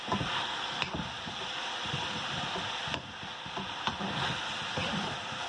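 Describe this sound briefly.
Vegetables and pork sizzling in a stainless-steel wok.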